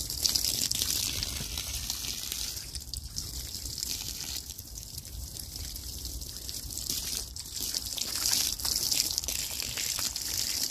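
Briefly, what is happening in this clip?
Garden hose water running and splashing over a skinned squirrel carcass on a table top, a steady trickling hiss as the meat is rinsed.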